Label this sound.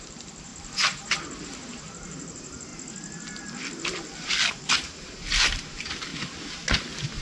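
footsteps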